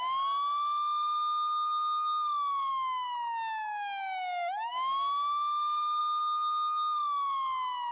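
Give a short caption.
Police siren sounding a continuous wail.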